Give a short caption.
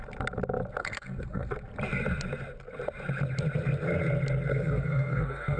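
Underwater noise of a spearfisher moving through the water.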